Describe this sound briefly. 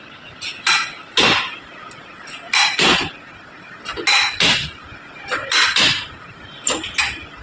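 Sharp metal clicks and clanks from the steel backrest adjustment of a multi-purpose weight bench, as the sliding support bar and its locking pin are moved through the adjustment holes to raise the backrest.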